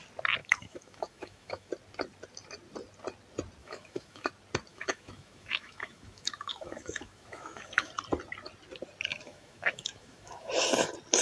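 Close-up chewing of soft braised pork belly and rice, a run of short wet clicks from the mouth. Two louder, longer noises come near the end.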